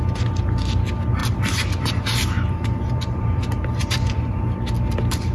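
Shadow-boxing footwork and movement: sneakers scuffing on asphalt and clothing rustling in quick, irregular little scrapes, over a steady low rumble.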